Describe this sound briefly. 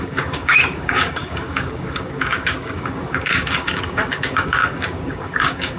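Irregular light clicks and taps from hands handling plastic parts of a phone-and-light mount being fitted.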